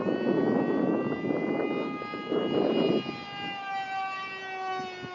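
Skyfun RC plane's Turnigy 2836-3700kv brushless helicopter motor and propeller on 3S, a high whine in fast flight that slides slowly lower in pitch. A rushing noise sits under it for the first half.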